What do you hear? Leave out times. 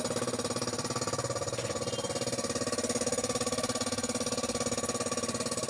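A motor running steadily with a fast, even pulsing hum.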